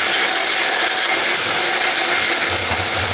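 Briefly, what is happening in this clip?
Cordless drill boring through flat steel bar, running steadily under load.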